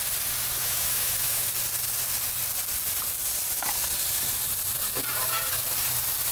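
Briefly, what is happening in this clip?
Onions, garlic, drained Rotel tomatoes and green chilies, with seasoned alligator meat beside them, sizzling on a Blackstone steel flat-top griddle.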